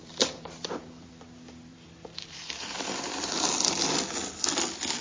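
Tape being peeled off the edge of a painted canvas: a crinkling, tearing rustle that builds from about halfway through, with a few sharp clicks, the last one near the end.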